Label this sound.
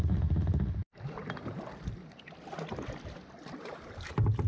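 canoe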